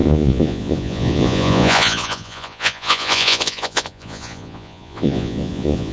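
Hard plastic toy cracking and crunching under a rolling car tyre: a loud crack about one and a half seconds in, then a quick run of sharp snaps a second later. A low rumble from the car runs under it before and after.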